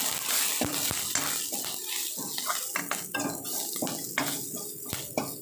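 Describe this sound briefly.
Onions and ground spices sizzling in hot oil in a kadai while a metal spatula stirs and scrapes through them, with several sharp clicks of the spatula against the pan.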